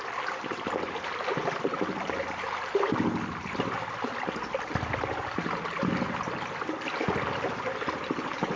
Volmerange-les-Mines, France - Bubbles in a pipe
Into the underground mine, water is entering into a pipe and makes some strange sounds. It's because of turbulence and some small bubbles.